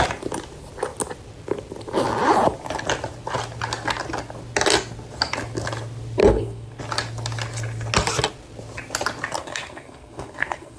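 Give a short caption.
A person eating.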